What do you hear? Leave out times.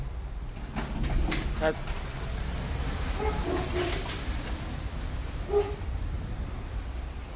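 Wind rumbling on the phone microphone.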